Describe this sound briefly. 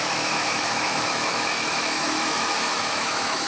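Milwaukee M18 Hackzall reciprocating saw, mounted under a table as a scroll saw, running steadily while its blade cuts a curve through a thin white board.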